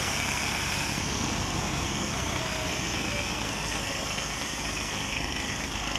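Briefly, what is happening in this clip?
Massey Ferguson 240 tractor's three-cylinder diesel engine running steadily while driving a wheat thresher, with a faint whine that drifts slowly up and down in pitch.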